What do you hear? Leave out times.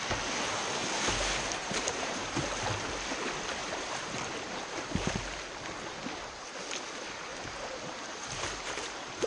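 River water rushing and splashing over a shallow riffle around a kayak.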